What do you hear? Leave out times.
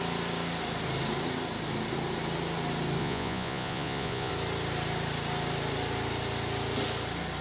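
Engine of a Diggit SCL 850 mini stand-on track loader running steadily as the machine is driven and turned on its rubber tracks, with a few brief knocks and small swells in engine speed.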